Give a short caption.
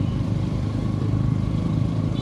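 Small motorcycle engine running steadily at low speed in slow traffic, a constant low rumble heard from on the bike.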